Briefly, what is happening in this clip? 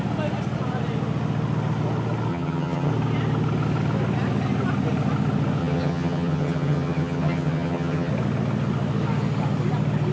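Aston Martin DBX prototype's twin-turbo V8 running at low revs in slow traffic, a steady low note.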